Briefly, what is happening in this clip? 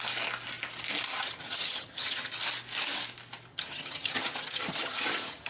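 Gift wrapping paper being torn and crinkled off a present box, in irregular rustling bursts.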